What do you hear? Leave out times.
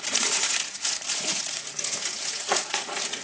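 Clear plastic packaging crinkling as it is handled.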